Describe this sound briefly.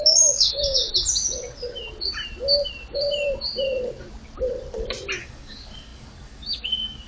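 Birdsong from several birds.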